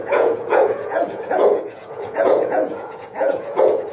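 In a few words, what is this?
dog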